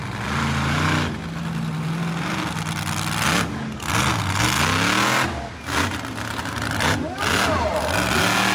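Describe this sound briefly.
Monster truck engine revving hard in repeated bursts.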